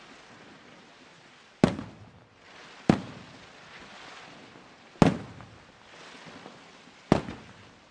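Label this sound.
fireworks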